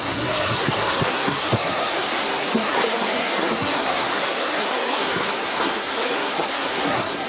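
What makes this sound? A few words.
river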